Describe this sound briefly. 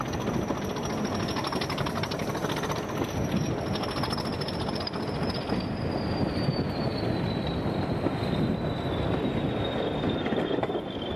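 Heritage diesel locomotive running.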